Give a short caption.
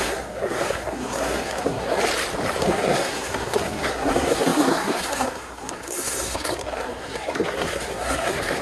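Water splashing and swishing around the legs of someone wading through a shallow, rippling stream, over the stream's steady rushing flow; the level rises and falls with each stride.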